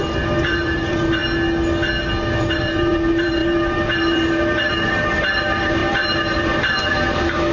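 NJ Transit ALP-46A electric locomotive approaching and running close past, its bell ringing about one and a half times a second over a steady low hum and the rumble of the train.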